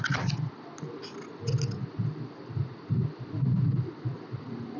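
Sewing machine stitching a fabric waistband in short, irregular spurts, mixed with fabric rustling and a few clicks.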